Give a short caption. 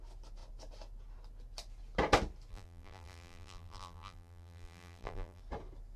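Small cardboard trading-card box being handled and opened: slid out of its sleeve and the lid lifted, giving a few light knocks and rubs.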